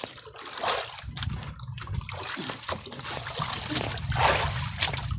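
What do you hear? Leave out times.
Sea water sloshing and splashing against the hull of a small outrigger boat drifting with its engine off, with scattered clicks and rubs as a fishing handline is hauled in by hand.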